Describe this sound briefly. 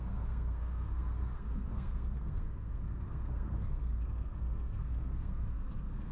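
Renault Kangoo van's 1.4-litre engine and road noise heard while driving: a steady low drone with frequent knocks and rattles.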